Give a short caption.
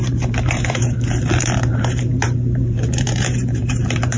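A sheet of paper being folded and creased by hand: short, irregular crinkles and rustles as the paper is bent and pressed flat, over a steady low hum.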